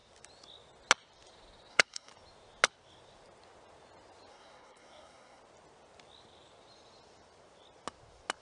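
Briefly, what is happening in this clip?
Small carving axe (a Robin Wood axe) hewing a green-wood spoon blank stood upright on a stump.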